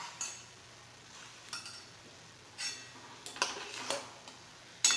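A metal spoon clinking and scraping lightly against a kadhai in about half a dozen separate knocks, the loudest about five seconds in. This is the skimming of scum off jaggery syrup after milk has been added to bring the impurities up.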